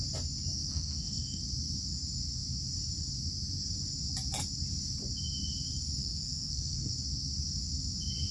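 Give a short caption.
Steady high-pitched insect chorus of crickets or cicadas.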